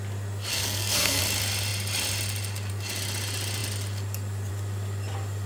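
Juki industrial lockstitch sewing machine running a short seam for about two and a half seconds, starting under a second in and then stopping, over a steady low hum. Near the end come a couple of light clicks as scissors trim the thread.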